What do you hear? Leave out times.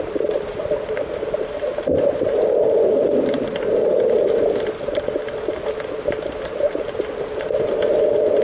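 Muffled underwater sound picked up by a camera held below the surface while snorkeling.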